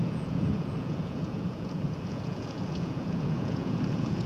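Wind buffeting the microphone on a moving electric scooter: a steady, loud, low rumbling rush, with no clear motor sound above it.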